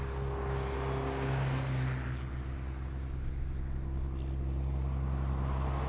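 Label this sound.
truck engine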